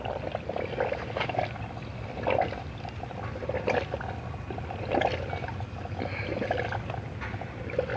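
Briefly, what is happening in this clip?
Water trickling and gurgling inside a homemade PVC-pipe hydroponic system, with irregular small splashes and drips over a faint steady low hum.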